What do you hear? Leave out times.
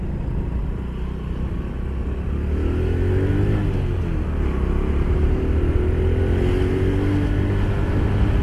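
Riding sound of a Honda Pop 110 motorcycle: wind and road rush with the small single-cylinder four-stroke engine running underneath.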